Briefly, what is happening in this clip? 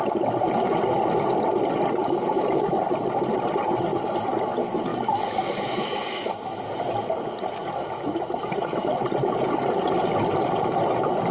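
Underwater bubbling and gurgling from a scuba diver's breathing through the regulator.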